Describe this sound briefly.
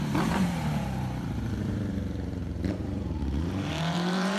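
1983 Kawasaki GPZ 750's inline-four through a LeoVince SBK aftermarket exhaust, the bike accelerating and slowing as it is ridden around; the engine note climbs and falls over and over, with several fast rises.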